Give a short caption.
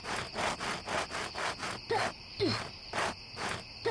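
Crickets chirping.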